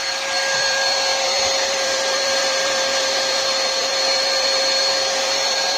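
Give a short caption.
Small hand-held trim router with a bearing-guided roundover cutter, spinning up and running with a steady high whine as it rounds over the edges of wooden boards.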